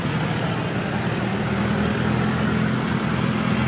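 A motor vehicle engine running steadily at low revs, a low hum that grows a little louder in the second half.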